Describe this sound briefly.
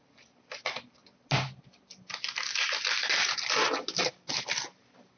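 Wrapper of a Panini Contenders hockey card pack being torn open and crinkled in the hand, in two spells of crackling.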